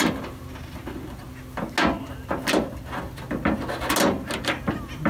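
A handful of irregular sharp plastic clicks and knocks as a plastic foot is pressed and worked with a hand tool into the plastic underside of a Coleman camp stove. The loudest knock comes about two seconds in.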